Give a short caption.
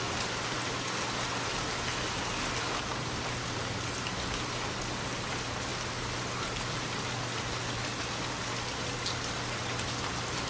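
Steady rain falling, soft and even, with a few faint ticks of single drops.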